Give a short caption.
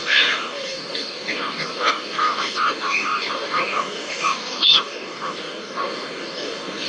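Waterbirds calling in a busy chorus of short, repeated calls over a steady low hiss.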